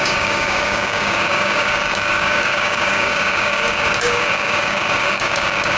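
Steady hiss and hum of the camcorder's own recording noise, with a few faint clicks and one sharper click about four seconds in.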